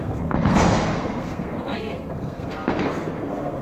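Diwali firecrackers going off: a loud bang about half a second in, then two sharper, shorter cracks near the three-second mark and just before the end, with voices in the background.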